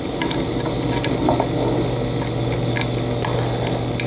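A few faint, small clicks and taps as a multi-pin wire connector is handled and pushed into its socket on a security camera's circuit board, the sharpest click near the end.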